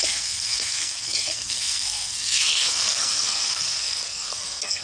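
Brinjal and potato pieces sizzling in hot oil in a kadai, with a few sharp knocks of a metal spatula against the pan as they are stirred. About two and a half seconds in, water is poured into the hot pan and the sizzle grows louder and fuller.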